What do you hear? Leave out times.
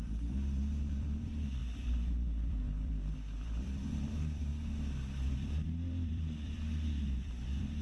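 Personal watercraft (jet ski) engine running under way at speed.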